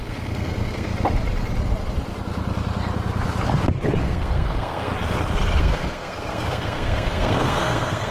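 Royal Enfield Super Meteor 650's 648 cc parallel-twin engine idling steadily, with a sharp click about three and a half seconds in.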